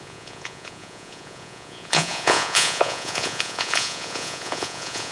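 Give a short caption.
A bow shot at a deer.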